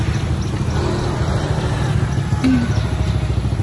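A vehicle engine running steadily with a continuous low rumble.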